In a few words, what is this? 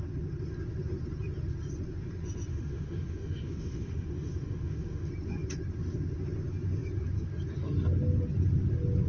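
bus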